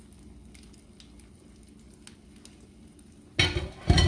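Beaten egg sizzling faintly in a frying pan as it is poured over spinach, with a few light ticks. Near the end come two loud knocks.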